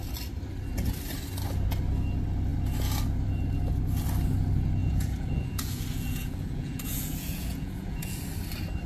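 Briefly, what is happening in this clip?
Steady low rumble of a heavy diesel vehicle at an asphalt paving job.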